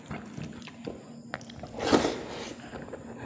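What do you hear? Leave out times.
Close-up mouth sounds of eating fish curry: wet chewing and lip smacks in short irregular clicks.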